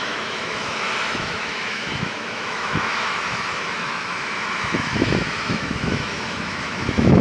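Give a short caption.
Steady jet whine and hiss from a Boeing 737-800 on the apron as a tug pushes it back.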